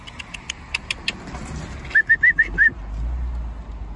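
A person calling to an animal with the mouth: a run of sharp clicks, then five quick, high, squeaky chirps about two seconds in.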